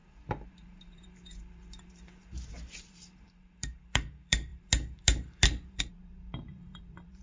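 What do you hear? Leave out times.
Sharp metal taps and clinks from parts of a cast iron hand grinder being handled and fitted, including two runs of about six quick taps, over a faint steady hum.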